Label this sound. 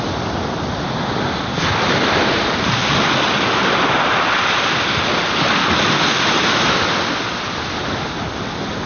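ocean waves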